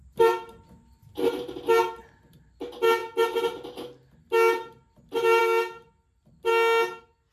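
1966 Plymouth Barracuda's electric car horn sounding in about seven short, uneven blasts, some breaking up mid-blast. The horn contacts at the steering column hub are dirty.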